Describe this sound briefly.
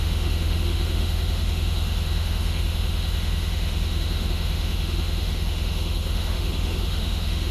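Scania V8 diesel engine of a hooklift truck running at raised revs to drive the hooklift hydraulics as the arm lifts a container.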